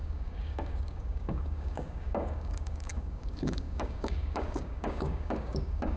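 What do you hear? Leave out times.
Squeegee working wet paint protection film on a car hood.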